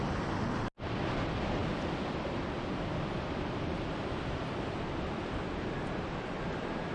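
River rushing over rocks in a steady rush of water, with some wind on the microphone; the sound drops out for an instant about half a second in.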